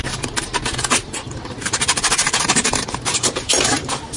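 Scissors cutting through a sheet of sandpaper: faint, dense crackling and scraping, with a couple of sharper clicks.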